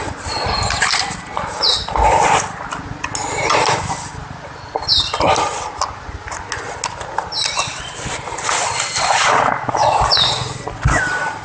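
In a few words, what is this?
fish handling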